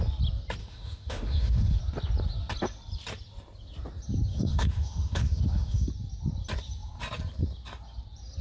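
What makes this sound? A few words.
hoe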